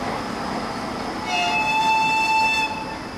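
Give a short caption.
Diesel locomotive engine running.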